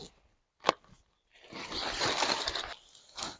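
Fabric rustling as rolled camping gear is pulled from its fabric carry bag and handled, with a sharp click about half a second in and a longer rustle of about a second from about halfway.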